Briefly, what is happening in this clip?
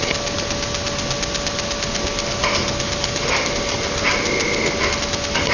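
Steady noise and a thin, faint whine from a low-quality handheld camera's own microphone.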